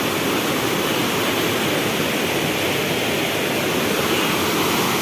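Fast mountain river rushing over rocks: a steady, even rush of water.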